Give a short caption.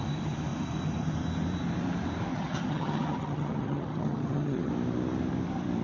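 Street traffic with a large vehicle's engine running close by.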